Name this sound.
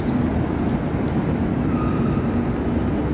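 rumble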